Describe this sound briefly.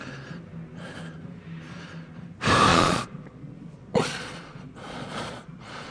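A man breathing hard through his mouth.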